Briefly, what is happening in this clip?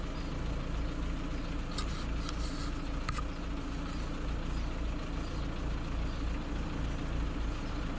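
A car engine idling steadily with a low, even pulse.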